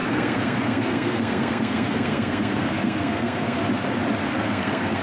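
Football stadium crowd noise: a steady, dense roar from the supporters in the stands.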